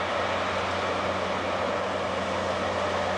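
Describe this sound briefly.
John Deere X9 combine harvester running under load while harvesting wheat: a steady drone of engine and threshing machinery with a low, even hum beneath it.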